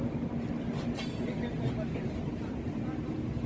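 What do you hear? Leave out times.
Passenger train's LHB coaches rolling slowly past on arrival: a steady low rumble with occasional sharp wheel clacks over rail joints.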